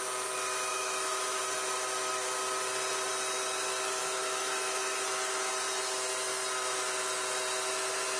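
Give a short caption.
Homemade turbo stove, a turbocharger mounted on a wood-fired barrel stove, running: a loud, steady rush of air with a high, steady multi-tone whine.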